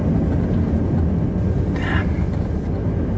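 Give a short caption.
Steady rumble of a passenger jet's engines and airflow heard inside the cabin in flight.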